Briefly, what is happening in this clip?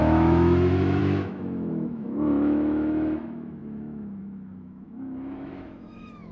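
2017 Ford Mustang coupe rally car accelerating hard and passing at speed several times, the engine note rising through the gears with brief drops at the shifts.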